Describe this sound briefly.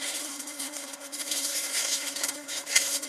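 Parchment paper crinkling and rustling as it is peeled off and crumpled from a tray of dried, crumbly stock, over a steady low hum.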